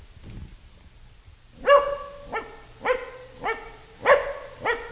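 Border Collie mix dog barking six times in an even rhythm, just under two barks a second, starting about two seconds in: a trained counting bark giving the answer to 2 × 3.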